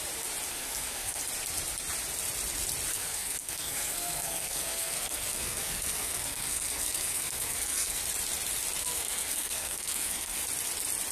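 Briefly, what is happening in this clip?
Heavy rain falling steadily, a dense even hiss.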